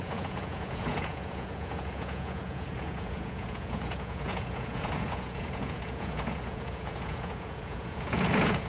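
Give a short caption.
Isuzu Cubic city bus's V8 diesel engine running steadily while the bus is under way, heard from inside the cabin.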